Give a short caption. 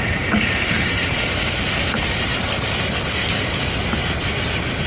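Battery-powered Trackmaster toy train running along plastic track.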